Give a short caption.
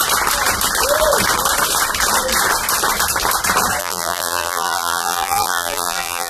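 A small audience applauding steadily, with scattered whoops and calls rising and falling over the clapping.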